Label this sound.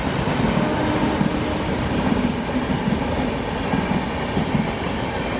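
passenger train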